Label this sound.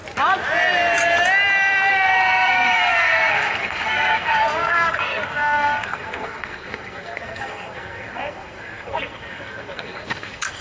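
shout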